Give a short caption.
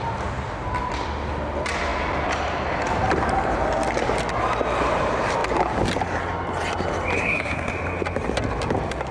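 Ice hockey play on a rink: skate blades scraping and carving the ice, with frequent sharp clacks of sticks and puck.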